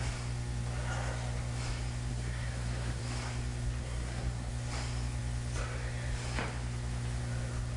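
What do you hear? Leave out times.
Steady low hum of room machinery, with faint soft knocks and rustles scattered through it from people doing single-leg glute bridges on foam floor mats.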